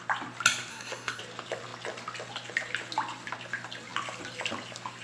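A spoon stirring liquid soap batter in a plastic bowl: continuous sloshing and swishing with many small irregular clicks and taps of the spoon against the bowl.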